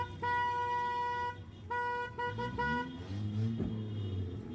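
A vehicle horn honking: a quick run of short toots, one long blast of about a second, then more short toots, over the steady rumble of engines. In the last seconds a lower sound rises and falls in pitch a few times.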